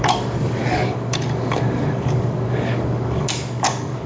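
Irregular metal clicks and ticks of an Allen key being wiggled into and turned in a furniture bolt, about six in all, two of them close together near the end, over a low steady hum.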